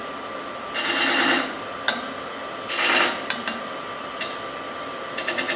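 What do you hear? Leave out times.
Wood lathe running with a steady whine while a turning tool cuts into a spinning oak blank, throwing shavings. A few short cuts come first.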